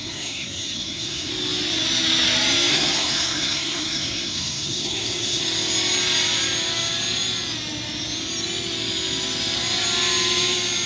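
Parrot Anafi quadcopter drone's propellers whining in flight in sport mode, the high pitch wavering up and down as it manoeuvres. The sound swells and fades as the drone flies nearer and farther.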